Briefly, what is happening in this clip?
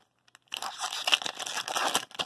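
Red plastic wrapper of a 2019-20 Tim Hortons hockey card pack crinkling as it is handled and torn open. A few faint clicks come first.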